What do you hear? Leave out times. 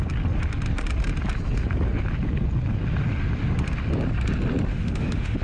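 Mountain bike ridden fast over rocky trail: wind rushing over the microphone, with the tyres and frame rattling and knocking on the rocks in a steady stream of small clicks.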